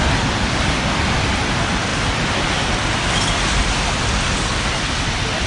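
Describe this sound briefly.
Ocean surf washing onto a sandy beach, a steady rush of noise, with wind buffeting the microphone and faint voices of people around.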